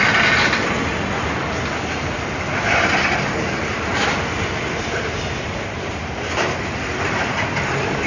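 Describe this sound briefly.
Freight train of covered hopper wagons rolling past at close range, a steady rumble of wheels on rail.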